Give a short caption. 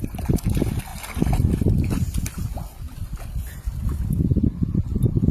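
Water sloshing and splashing as a hooked trout is played at the surface and brought to a landing net, coming in several surges.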